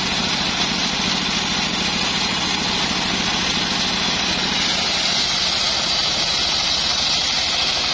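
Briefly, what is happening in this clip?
The engine of a homemade circular sawmill runs steadily throughout.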